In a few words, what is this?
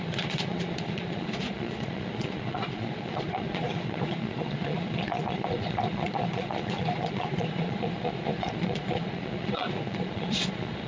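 food packet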